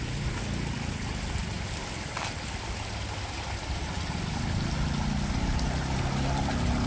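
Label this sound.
wind and water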